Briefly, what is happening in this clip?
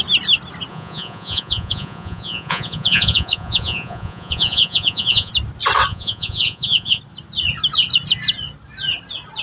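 Chickens clucking over a steady stream of short, high peeps.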